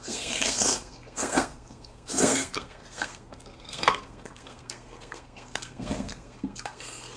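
Close-up eating sounds: noodles slurped in short irregular bursts, with chopsticks and spoons clinking and scraping on plates.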